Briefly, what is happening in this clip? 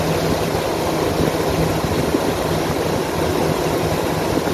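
Steady low hum with an even rushing noise over it, unchanging throughout: the sound of a running machine such as a fan.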